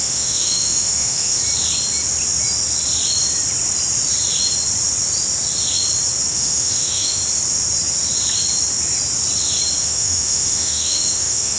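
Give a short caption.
Steady high drone of crickets or other insects.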